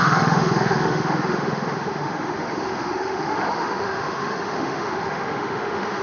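A motor vehicle engine passing close by, loudest at the start and fading away, with another vehicle approaching near the end.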